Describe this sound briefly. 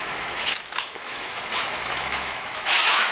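Handling noise: rustling and scraping with scattered clicks.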